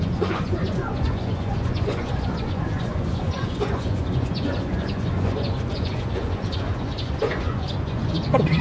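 Street ambience: birds calling in short bursts over a steady low rumble, with scattered light clicks. A few louder calls come near the end.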